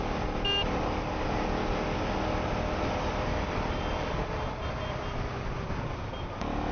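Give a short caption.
A vehicle engine running on the move over steady road noise.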